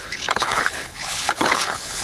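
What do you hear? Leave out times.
A rake scraping and dragging through dry grass, dead leaves and brush in several irregular strokes.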